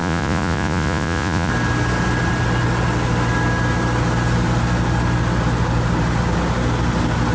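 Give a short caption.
Industrial continuous-conveyor microwave line and surrounding food-plant machinery running: a steady low hum with a thin, constant high whine above it.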